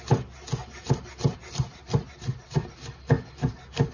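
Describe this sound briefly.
Chef's knife on a wooden cutting board.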